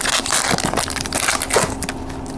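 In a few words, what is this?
foil wrapper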